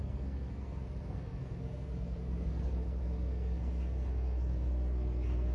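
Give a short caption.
Vehicle engine and road noise heard from inside the cab while driving on a snow-covered highway.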